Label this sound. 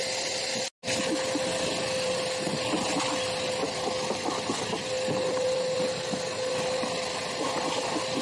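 vacuum cleaner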